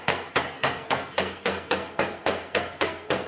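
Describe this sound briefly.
Rapid, evenly spaced taps of a hand tool, most likely a body hammer, on a car's body panel, struck steadily as the panel is worked.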